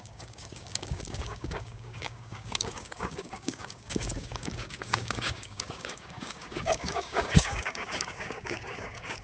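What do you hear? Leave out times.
Golden retriever panting and moving about close by, with many irregular light clicks of its steps.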